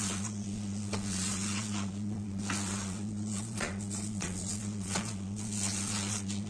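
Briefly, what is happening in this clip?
A stack of freshly cooked lavash flatbreads being handled, their dry edges rustling and flapping in irregular soft crackles and light taps as a hand lifts and lets them fall. A steady low hum runs underneath.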